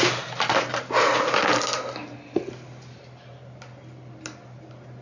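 Handling noise: clothing rubbing and rustling against the microphone for about two seconds, then a few light clicks and taps as a cardboard pregnancy-test box is handled, over a faint steady hum.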